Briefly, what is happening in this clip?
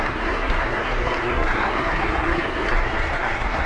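A large pack of racing road bicycles passing close by: a continuous dense hiss and whirr of many tyres and freewheels.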